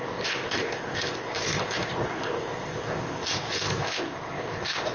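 Knife cutting a bundle of turmeric leaves held over a pot, about ten short crisp cuts at uneven intervals, over a faint steady hum.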